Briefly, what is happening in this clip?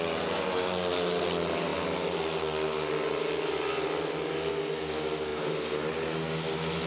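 Speedway motorcycles' 500 cc single-cylinder methanol engines racing round the track. Their pitch falls early on and rises again as the riders power through the bend and onto the straight.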